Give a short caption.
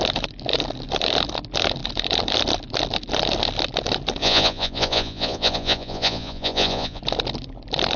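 Road-bike riding noise picked up by a camera mounted beside the wheel.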